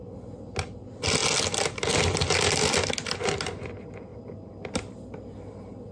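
Crinkling and rustling of handled packaging for about two and a half seconds, starting a little over half a second in, with a single light tap before it and another near the end.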